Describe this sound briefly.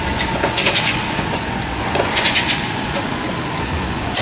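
Ratchet wrench on a socket being worked in short bursts of clicking strokes, tightening the rear subframe brace bolts.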